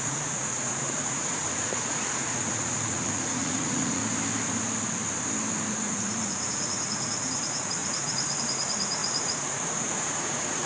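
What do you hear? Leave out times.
Steady high-pitched drone of insects.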